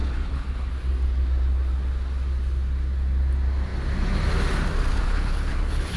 Ruifang, New Taipei City - ancient tunnel
Ruifang District, New Taipei City, Taiwan